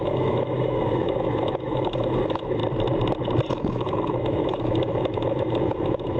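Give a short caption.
Suzuki adventure motorcycle's engine running under way on a gravel road.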